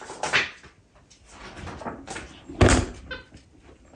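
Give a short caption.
A capuchin monkey handling a stiff board book: a string of knocks and thumps as the cardboard covers and pages are flipped and slapped down.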